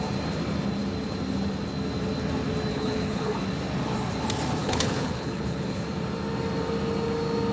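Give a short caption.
Inside a LiAZ-5292.67 city bus running on compressed natural gas: the engine hums steadily under road and tyre noise as the bus drives along.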